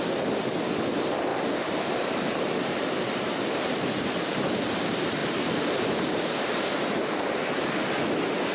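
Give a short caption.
Sea surf breaking on a sandy beach: a steady, loud wash of small waves rolling in and spilling onto the shore, swelling and easing a little.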